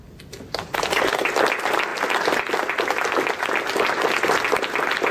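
Audience applauding: a few scattered claps, then full steady clapping from about half a second in.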